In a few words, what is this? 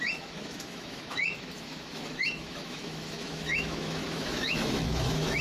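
bird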